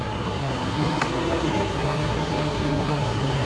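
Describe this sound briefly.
School bus engine running as the bus drives slowly toward the listener, growing gradually louder.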